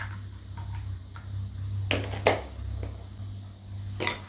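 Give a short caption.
Dishes and utensils clinking and clattering as they are handled.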